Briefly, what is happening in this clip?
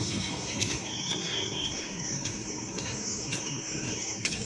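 Steady high-pitched buzz of an insect chorus among trees.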